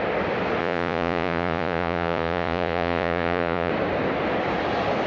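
Jet airliner engines making a steady, even roar with no distinct tones or changes in level.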